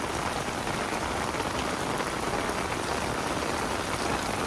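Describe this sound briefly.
Heavy rain falling steadily, a dense even hiss of drops pattering on an umbrella overhead.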